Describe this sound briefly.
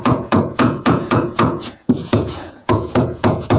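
Mallet tapping on a block of wood to drive a piece of rigid PIR insulation board snugly between timber rafters.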